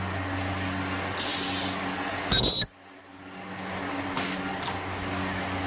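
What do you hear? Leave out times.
Ultrasonic plastic welder spot-welding clear PET blister clamshell trays.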